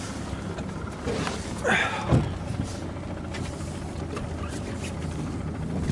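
Small boat's outboard motor idling steadily, with a short loud burst, probably a shout, about two seconds in.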